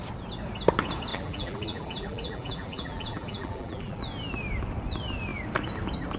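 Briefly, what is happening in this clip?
A bird singing.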